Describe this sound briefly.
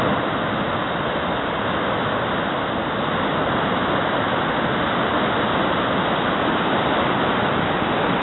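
Heavy ocean surf breaking over rocks: a continuous loud roar of churning white water.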